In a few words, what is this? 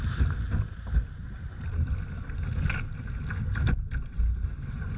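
sea kayak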